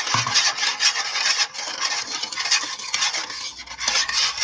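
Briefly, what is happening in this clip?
Metal spoon stirring coconut milk in a stainless steel pot, scraping against the pot's bottom and sides in several bursts.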